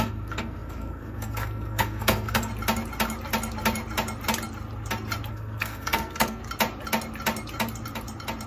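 A spoon scraping and clicking against a fine-mesh strainer, a few sharp clicks a second, as a thick roux sauce is pushed through the mesh.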